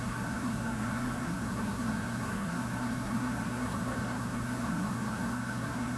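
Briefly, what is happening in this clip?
A steady, unchanging low hum with several fainter higher tones stacked above it.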